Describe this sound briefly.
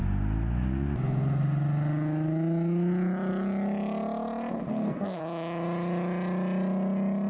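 Modified cars accelerating away one after another, engine and exhaust note rising in pitch, dropping at gear changes and rising again. The sound changes abruptly several times as one car gives way to the next.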